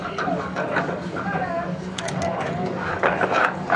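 Billiard balls clicking sharply against one another as they are gathered into a triangle rack, in clusters about two seconds in and again near the end. Voices chatter in the background over a steady low hum.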